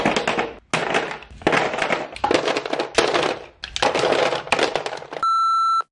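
A quick run of short clattering and rustling bursts, each starting and stopping abruptly, from things being handled and set into a drawer. Near the end comes a steady test-pattern beep about half a second long.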